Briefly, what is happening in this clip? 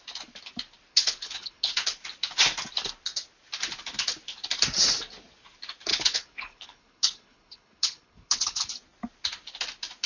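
Typing on a computer keyboard: irregular clusters of quick keystrokes.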